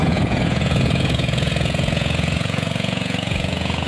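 Engine of a motorized bangka (narrow wooden river boat) running steadily at speed as it passes, easing slightly in loudness as it draws away upstream.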